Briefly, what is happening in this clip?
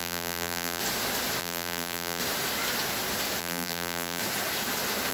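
Steady rain falling and pattering on surfaces after a hailstorm, with the hail over and only rain coming down.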